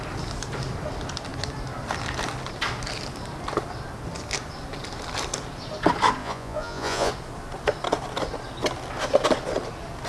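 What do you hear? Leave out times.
Toy packaging being handled: plastic bags crinkling and hands knocking and scraping against the packaging tray, in scattered short clicks.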